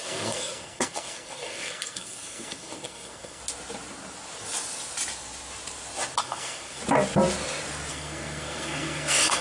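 Handling noises: light clicks and taps, then two sharp knocks about seven seconds in and a brief scrape near the end, as a clear plastic lid is set into the opening of an aluminium engine side cover. A faint low hum starts after the knocks.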